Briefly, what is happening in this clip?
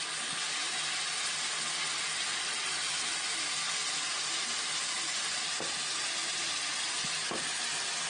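Shrimp, sator beans and minced pork with shrimp paste sizzling steadily in a wok.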